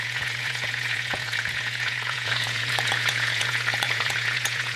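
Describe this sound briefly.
Food sizzling in a pan while a utensil stirs and scrapes.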